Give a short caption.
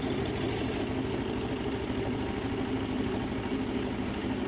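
A steady machine hum, like an engine running at idle, with a hiss over it; it runs evenly without stopping or changing speed.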